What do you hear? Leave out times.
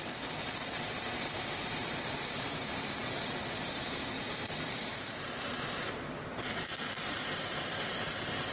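MIG welding arc crackling and hissing steadily as a bead is run along the seam of a new steel wear skin on a compactor blade.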